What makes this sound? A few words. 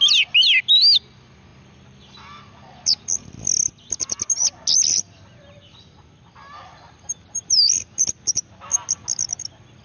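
thrush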